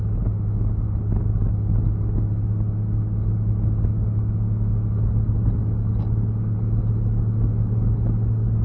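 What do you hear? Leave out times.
Supercharged Kubota D722 three-cylinder diesel droning steadily at full throttle in fifth gear, heard from inside the car's cabin with road noise, as the car slowly gains speed. The engine is held back by a fuel rack limiter that stops the governor from opening the fuel rack fully.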